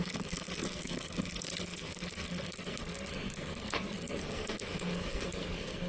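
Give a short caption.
Red-hot 5160 spring-steel knife blade being quenched in a tray of oil.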